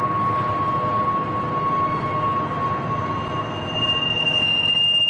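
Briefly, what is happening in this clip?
Loaded double-stack intermodal well cars rolling past on a sharp curve, their wheel flanges squealing against the rail over a steady rumble of wheels.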